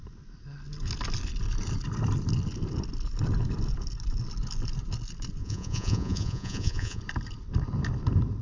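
Wind buffeting a camera microphone: a loud, rumbling rush that starts about a second in, with scattered clicks and knocks over it.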